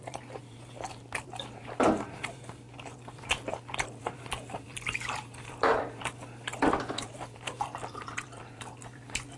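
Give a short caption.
Close-miked chewing of boiled white whelk meat: wet mouth sounds and sharp smacks and clicks, scattered and uneven, over a steady low hum.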